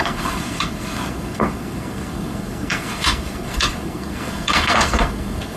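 Wooden rigid heddle loom knocking and clacking as the heddle is worked and beaten against the weft: scattered knocks about a second apart, with a quick run of clacks about four and a half seconds in.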